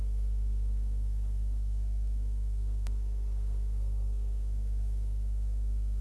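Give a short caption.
Loud, steady low electrical hum with a stack of even overtones, like mains hum in the recording.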